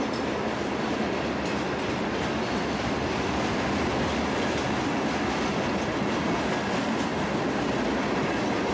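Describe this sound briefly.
Freight train cars rolling past close by: a loud, steady rumble of steel wheels on rail with clickety-clack over the rail joints.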